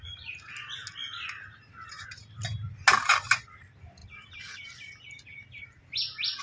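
Birds chirping. Near the end comes a rapid run of repeated sharp calls, about six a second. A few sharp clicks come about three seconds in.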